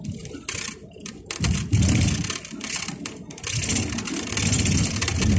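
Road and engine noise of a moving vehicle heard from inside the cab, an uneven low rumble with rattling hiss that swells and dips.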